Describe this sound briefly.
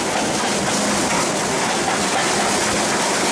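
A steam-hauled passenger train on the move, heard close to the track from an open carriage window: a steady, loud rushing rumble of wheels running on the rails.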